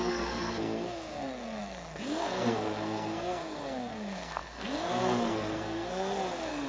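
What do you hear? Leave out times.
Texas ST1500 electric snow thrower running while clearing snow.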